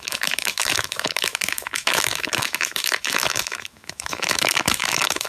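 A cracking cracker squishy squeezed and bent by hand inside its plastic bag: a dense run of small crackles mixed with the crinkle of the wrapper. There is a brief pause about four seconds in, then one sharper crack.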